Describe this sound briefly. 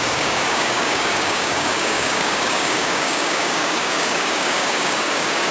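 Steady rush of fast, turbulent river water: a strong current pouring through an open sluice gate and churning around the passing boats.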